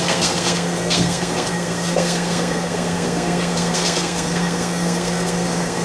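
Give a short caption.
Pen scratching on paper in short irregular strokes as words are handwritten, over a steady low hum.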